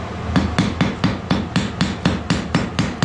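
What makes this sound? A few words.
blacksmith hammer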